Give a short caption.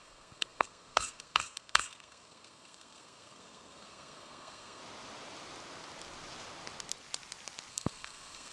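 Wood campfire burning, a steady crackling hiss with scattered sharp pops.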